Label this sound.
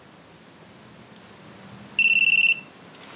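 car horn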